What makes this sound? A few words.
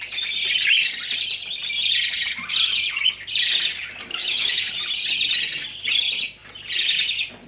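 budgerigar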